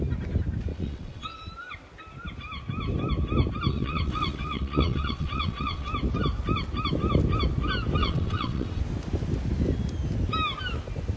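A bird calls in a fast run of repeated short notes, about three or four a second, for some seven seconds, with a few more single calls near the end. Uneven low rumbling noise runs underneath.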